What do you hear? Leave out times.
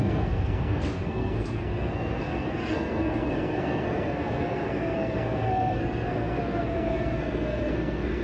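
Yokohama Municipal Subway 3000S-series train heard from inside the car as it slows into a station.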